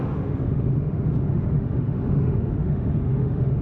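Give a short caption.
Steady in-flight cabin noise of an Airbus A340-600 at cruise: a loud, even rush of air and engine drone.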